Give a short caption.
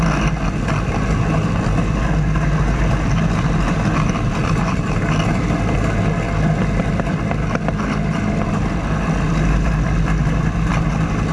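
Riding lawn mower engine running steadily while it mows, heard close up from low on the machine.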